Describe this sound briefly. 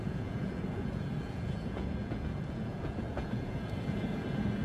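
Passenger coaches of a departing long-distance train rolling past on steel wheels: a steady loud rumble and rail hiss with the clickety-clack of wheels over rail joints.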